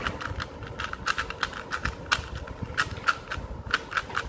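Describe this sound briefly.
3x3x3 Rubik's cube's plastic layers clicking and clacking as they are turned rapidly by hand in finger-trick runs of PLL algorithms. The clicking is fast and nearly continuous, with a few brief pauses between runs.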